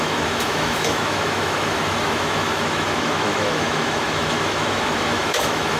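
Hercules 12-inch miter saw's miter table being swung to its detent stops, the saw not running: a faint click about a second in, then a sharp click near the end as it lands in a stop.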